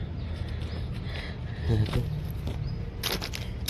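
Handling noise from a handheld camera being moved about under a parked car: a few sharp clicks and rustles over a steady low background, with a brief vocal sound about two seconds in.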